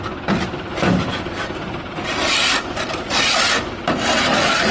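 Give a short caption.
Scraping and knocking of a shovel against a tipped tractor dump trailer: a few sharp knocks.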